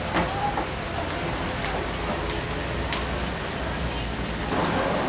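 Restaurant background: indistinct voices and a few scattered clinks or knocks over a steady hiss.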